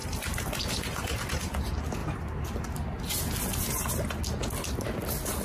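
Garden-hose spray nozzle spattering water onto a chocolate Labrador and the wet concrete while the dog snaps and laps at the stream. There is a quick run of sharp clicks and splashes between about a half and one and a half seconds in.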